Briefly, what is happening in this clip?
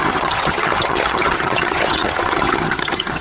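A thin stream of water pouring onto the waterproof Toray Dermizax stretch fabric of a winter suit: a continuous patter of small splashes and drips as the water beads up and runs off the surface instead of soaking in.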